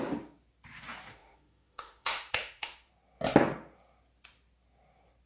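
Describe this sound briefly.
Kitchen utensils and bowls being handled: scattered knocks and clinks with a few short scraping sounds.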